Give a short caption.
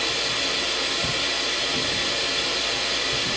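A steady, even rushing hiss of air noise, with a few faint soft low thumps.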